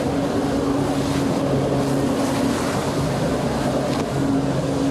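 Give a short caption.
Jet ski engine running hard to power a Flyboard through its hose, with a steady hiss of spraying water jets. The engine note shifts up and down a little as it runs.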